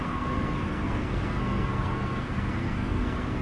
inside the old pump room - machines humming
England, United Kingdom